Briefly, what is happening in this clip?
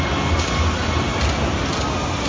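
Steady din of a busy indoor exhibition hall: a low rumble and an even wash of indistinct crowd noise, with faint steady tones.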